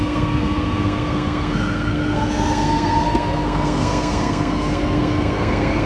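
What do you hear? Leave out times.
Inside an Alstom Metropolis C830C metro car pulling away and accelerating: a steady hum.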